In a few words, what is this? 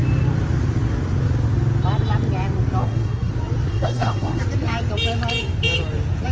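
motorbike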